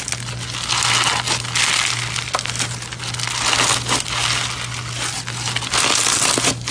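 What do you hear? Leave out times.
Glitter-flake slime squeezed and pulled apart by hand, crackling and crinkling continuously.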